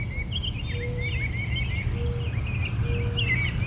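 Birds chirping in quick, repeated high-pitched chirps. Three short, steady lower notes come about a second apart, over a steady low rumble.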